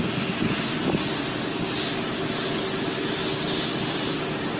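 Large building fire burning: a steady rushing noise, with a few sharp pops in the first second or so.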